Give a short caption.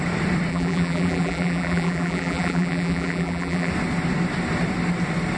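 Cabin noise of a Boeing 767-300ER taxiing on its two General Electric CF6-80C2B6 engines: an even rumble and hiss over a steady low hum.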